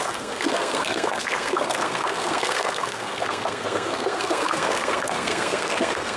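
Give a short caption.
Small waves washing and lapping onto a sandy lagoon shore.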